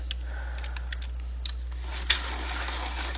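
Coloured pencil being turned in a small hand-held sharpener: faint scraping with scattered small clicks.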